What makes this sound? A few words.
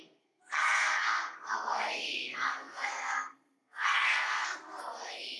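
chanting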